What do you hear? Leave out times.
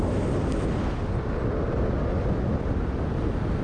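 Car driving with steady road and engine noise.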